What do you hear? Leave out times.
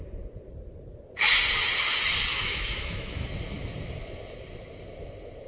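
Two sudden bursts of loud hissing.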